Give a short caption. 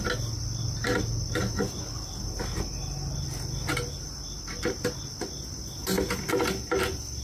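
A steady high insect drone.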